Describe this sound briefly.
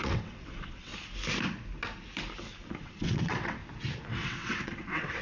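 Irregular rustling of plastic film with a few light knocks as a plastic-wrapped cardboard box is handled and moved about on a table.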